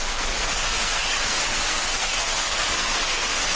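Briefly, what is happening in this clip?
Steady rushing of river water, with faint short high chirps now and then.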